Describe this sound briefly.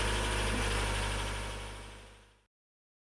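Car engine starting: a short click, a quick rise as it catches.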